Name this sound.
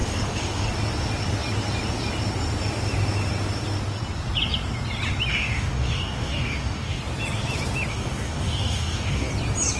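birds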